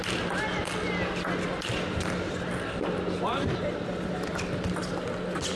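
A table tennis rally: the celluloid ball clicks sharply off bats and table about twice a second, with a few short squeaks in between. A steady low hum runs underneath.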